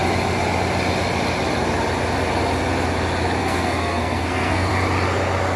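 Forestry skidder's diesel engine running steadily at a constant speed, an even low drone.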